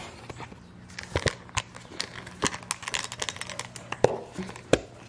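Crinkling and rustling from handling a pet travel bag and its collapsible bowls, with scattered clicks and taps. Two sharper knocks come about four and four and a half seconds in.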